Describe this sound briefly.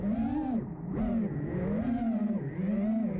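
Brushless motors and 5-inch props of an Armattan Rooster FPV racing quad whining, heard from the camera on board.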